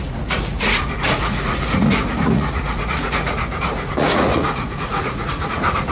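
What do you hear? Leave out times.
Golden retriever panting steadily while being groomed, with scattered sharp clicks and knocks of grooming tools against the table.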